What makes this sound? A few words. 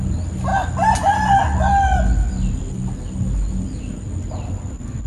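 rooster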